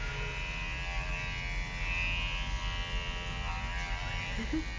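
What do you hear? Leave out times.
Cordless electric pet hair clippers buzzing steadily as they shave a small dog's belly fur.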